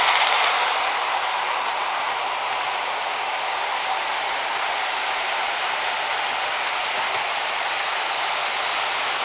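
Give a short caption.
Model railway train, a Class 67 locomotive hauling a rake of eight coaches, running on the layout track: a steady rolling, hissing rumble of wheels on rail.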